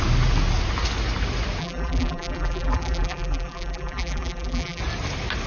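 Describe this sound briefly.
Steady low rumble of engines, with a faint murmur of voices.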